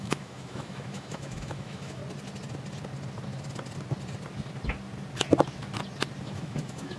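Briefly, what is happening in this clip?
Alcohol marker nibs tapping and stroking on sketchbook paper.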